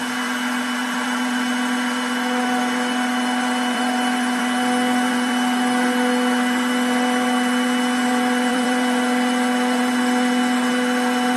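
Desktop CNC router spindle running at speed, a steady hum with a fine engraving bit isolation-milling the copper off a circuit board.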